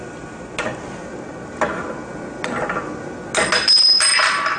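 Steel blacksmithing tools knocking and clanking: three scattered single knocks, then a quick cluster of ringing metal clanks about three and a half seconds in.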